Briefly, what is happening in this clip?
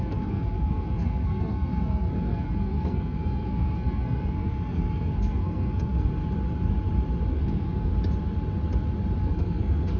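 Cabin noise of a Boeing 737-900 taxiing, its CFM56 turbofans at idle: a steady low rumble.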